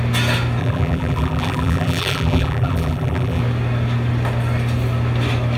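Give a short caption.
Steady low machine hum in a commercial kitchen.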